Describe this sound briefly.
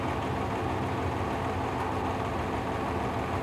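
A steady machine hum with several constant tones.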